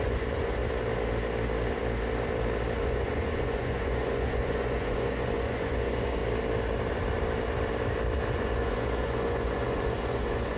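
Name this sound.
machine hum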